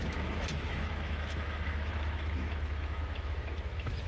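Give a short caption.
Semi-truck diesel engine idling steadily.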